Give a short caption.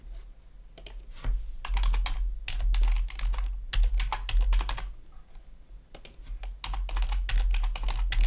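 Typing on a computer keyboard.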